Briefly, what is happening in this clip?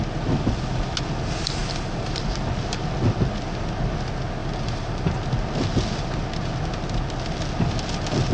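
Steady storm noise of wind-driven rain and sea spray in a Bora gale, with many scattered sharp ticks of drops striking close by.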